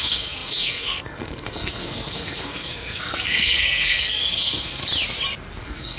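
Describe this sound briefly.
Birdsong: several birds chirping and twittering in quick high calls.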